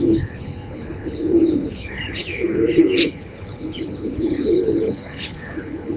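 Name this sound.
pigeon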